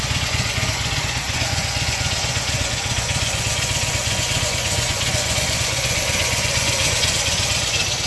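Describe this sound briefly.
Harley-Davidson Ultra Classic touring motorcycle's V-twin engine idling steadily with an even, pulsing low rumble.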